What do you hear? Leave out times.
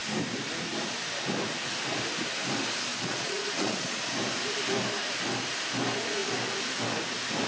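Two steam locomotives, NSW C36-class 3642 and C30-class 3016, starting away side by side. Steam hisses constantly under a run of exhaust chuffs that come quicker as they gather speed.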